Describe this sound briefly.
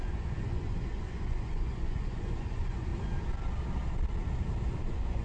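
Steady rumble of engine and road noise inside a moving road vehicle at speed.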